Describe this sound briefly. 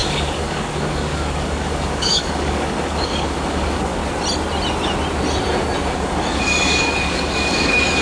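Two heritage diesel locomotives, 4702 and 4204, hauling a passenger train toward the listener.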